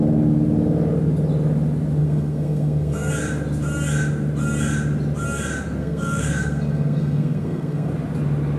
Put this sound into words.
Sound effects > Other mechanisms, engines, machines
Single-engine plane birds
A single-engine plane. Short flyover with birds entering.